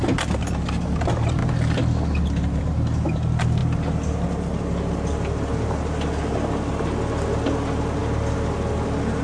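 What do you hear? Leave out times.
Jeep engine running steadily at crawling speed, heard from inside the vehicle.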